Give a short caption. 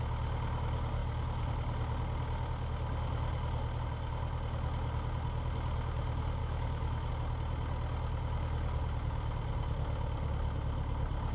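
A 1938 J-3 Cub's engine idling steadily at one pitch as the plane taxis.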